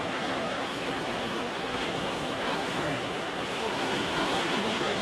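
Whitewater rapids on a fast mountain river, a steady rushing wash of water.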